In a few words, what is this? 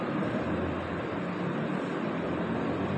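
background rumble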